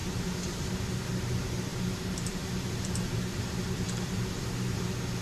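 Steady low electrical or fan-like hum with a faint hiss, with a few faint clicks scattered through it; no distinct event.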